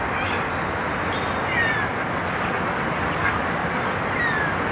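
Duck pond ambience: a steady rush of noise with a few short, falling bird calls, about two seconds in and again near the end.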